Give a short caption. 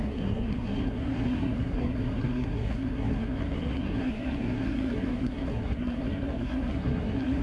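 Inside the cockpit of a RotorWay kit helicopter in flight: the engine and rotors make a steady drone with one strong humming tone over a low rumble, picked up through a camera housing that kept the mic from seating.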